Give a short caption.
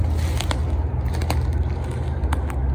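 Footsteps through woodland undergrowth, with scattered cracks and crackles of twigs and dry leaves, over a steady low rumble.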